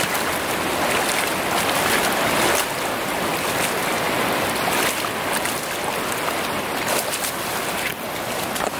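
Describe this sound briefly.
Rain-swollen river water rushing over a shallow riffle, with brief splashes as a hooked steelhead thrashes at the surface.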